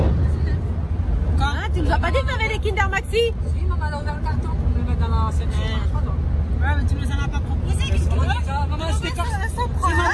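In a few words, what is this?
car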